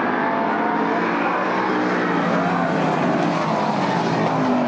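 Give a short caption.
Several stock car engines racing around the track together. Their overlapping pitches rise and fall as the cars pass.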